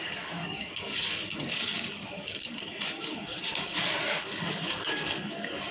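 Hands handling freshly cut snakehead fish and its roe on newspaper: soft handling noises with scattered light clicks, the sharpest a little past four and a half seconds in.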